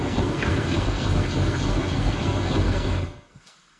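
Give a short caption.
Cheap benchtop table saw running and ripping a narrow strip off a piece of nylon, a loud steady machine noise.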